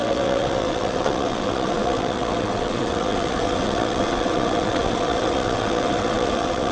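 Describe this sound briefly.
Steady rush of air over a glider's cockpit, with the audio variometer's single continuous tone, whose pitch follows the climb rate.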